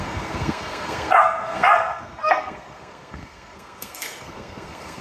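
American bully dog barking three times in quick succession, about half a second apart, the first two barks the loudest.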